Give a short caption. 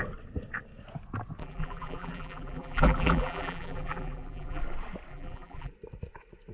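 Water sloshing and splashing around an action camera in the sea, with many scattered clicks.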